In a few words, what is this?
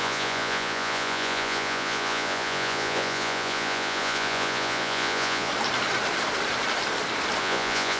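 rain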